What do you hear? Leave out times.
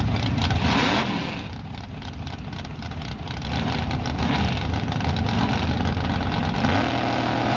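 Drag-racing cars at the starting line, a black Pontiac Firebird among them, their engines running with a choppy, pulsing note.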